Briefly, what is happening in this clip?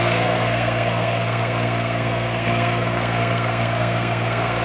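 John Deere 3036EN tractor's three-cylinder diesel engine running steadily as the tractor drives along a crop row.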